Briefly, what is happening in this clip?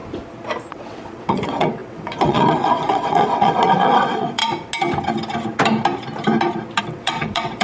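Microwave oven being worked.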